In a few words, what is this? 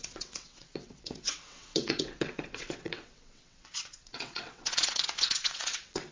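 packaging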